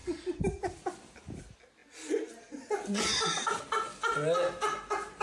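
People laughing and chuckling, mixed with a little speech, with a short pause about one and a half seconds in.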